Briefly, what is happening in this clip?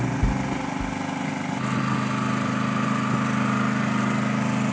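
Machinery running steadily.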